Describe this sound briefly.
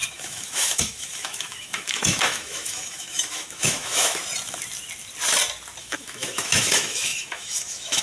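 Irregular scrapes and clinks of hand tools working volcanic sand and gravel: an iron bar prying sand from a cliff face and hoes scraping sand into a metal wheelbarrow. Loose sand slides down in between.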